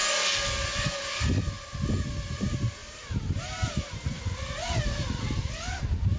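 FPV quadcopter's brushless motors (Emax Eco 2400KV) whining at a steady pitch, then warbling up and down with throttle changes from about halfway in, over wind buffeting on the onboard camera's microphone.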